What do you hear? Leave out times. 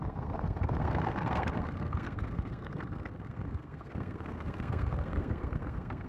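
Steady road and wind noise of a moving car, with wind rushing over the phone's microphone.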